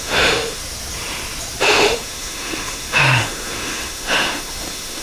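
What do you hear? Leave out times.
A person breathing near the microphone.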